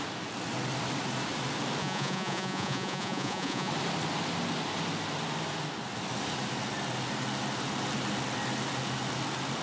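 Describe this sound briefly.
Multi-engine modified pulling tractors idling, a loud, steady engine rumble; the later tractor carries four supercharged engines.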